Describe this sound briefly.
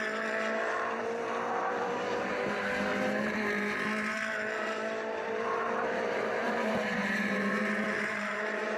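Several racing engines running at once without a break, their pitches slowly rising and falling as they go round.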